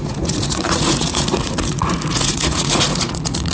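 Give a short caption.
Cardboard box being opened and a plastic-wrapped baseball-bat steering wheel lock slid out of it: cardboard scraping and plastic wrap crinkling, with scattered light knocks.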